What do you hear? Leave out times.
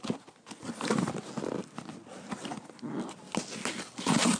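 Parcel packaging being torn and crinkled open by hand.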